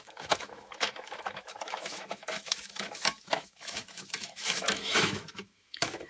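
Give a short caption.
Sizzix Big Shot die-cutting machine being hand-cranked, pushing the cutting plates and a Bigz steel-rule die through its rollers to cut black cardstock backed with aluminum foil tape.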